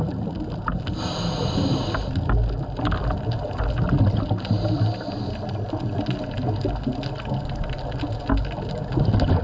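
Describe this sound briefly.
Scuba diver's regulator breathing heard underwater.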